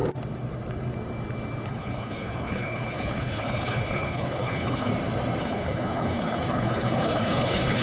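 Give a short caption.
Rain pattering on an umbrella over the distant roar of a jet airliner landing on a wet runway.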